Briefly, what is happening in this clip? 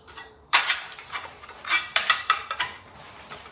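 A steel pry bar clanking and scraping against an Audi 2.0T engine's flywheel as the flywheel is levered off the crankshaft flange, giving a series of sharp metallic knocks at irregular intervals.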